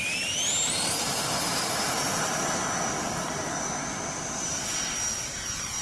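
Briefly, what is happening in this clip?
The 90mm electric ducted fan of an FMS Super Scorpion RC jet spooling up to takeoff power.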